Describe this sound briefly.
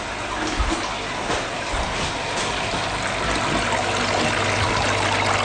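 Mark's Bottle Washer running: its pump jets water up through the nozzles into upturned beer bottles on the rack, giving a steady trickling, splashing water sound over a low steady hum.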